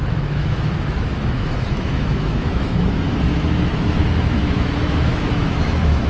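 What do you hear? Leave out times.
Urban road traffic: a steady low rumble of motor vehicles.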